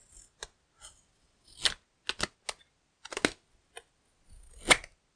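An adhesive caution label being peeled off a smart dimmer switch: irregular small sharp clicks and crackles with soft rustles, the loudest click near the end.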